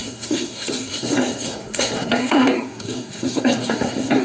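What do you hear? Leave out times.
Stone pestle crushing and grinding shallots, garlic, red chillies and salt in a stone mortar (cobek). The sound is a quick series of stone-on-stone knocks and scraping rubs as the ingredients are pounded into a paste.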